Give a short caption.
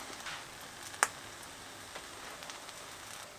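Egg-soaked bread frying in butter in a hot iron frying pan.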